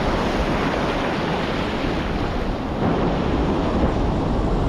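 Ocean surf breaking and churning in shallow white water, with wind buffeting the microphone as a steady low rumble.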